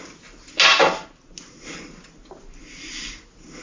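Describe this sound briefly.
Metal parts clinking and rattling as an aluminium skid plate is held up under the car and bolts, washers and spacers are fitted by hand.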